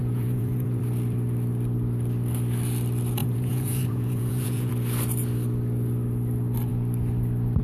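Soft rustling of a cloth snake bag and a styrofoam-lined cardboard box being handled, with a single sharp click about seven and a half seconds in. A steady low electrical hum runs underneath.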